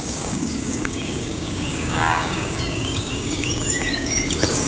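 Small birds chirping faintly, several short high chirps over a steady low rumble, with a brief buzzy call about two seconds in.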